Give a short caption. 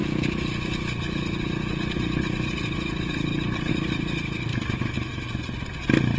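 Dirt bike engine running steadily under way, heard from the rider's own bike as it rolls over railway-track ballast.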